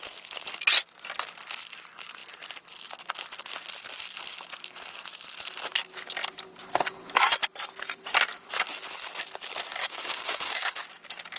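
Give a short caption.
Hands unboxing a toy playset: cardboard packaging and plastic bags crinkling and tearing, with plastic pieces clicking and knocking as they are pulled out and set down.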